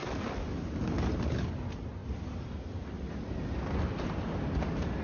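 The 2020 Beirut port ammonium nitrate explosion just after its blast wave reaches the phone: a loud, continuous low rumble with scattered sharp cracks and clatter through it.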